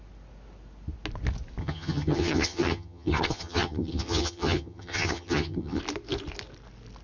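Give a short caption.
Glossy slime with charms and fruit slices mixed in, being stretched and pulled, giving off a dense run of crackles and pops.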